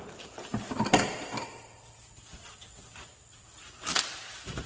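Packaging rustling and knocking as parts are handled inside a cardboard box, in irregular bursts: a loud rustle about a second in, another about four seconds in, and a dull knock near the end.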